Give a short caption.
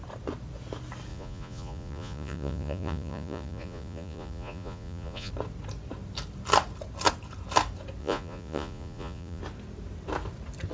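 Close-miked chewing and crunching of a mouthful of rice with shrimp and petai (stink bean) sambal, with wet mouth clicks.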